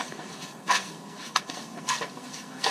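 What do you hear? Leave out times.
A paintbrush scrubbing a steel bicycle cassette in a tray of petrol, the bristles swishing, with several short sharp metal clinks scattered through.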